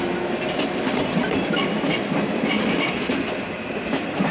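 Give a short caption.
JR 115 series electric train (Okayama set D26) running past and away, its wheels clacking over rail joints in an uneven stream of clicks.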